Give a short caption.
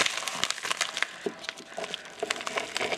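Paper packaging crinkling and rustling as a small mailed package is opened by hand.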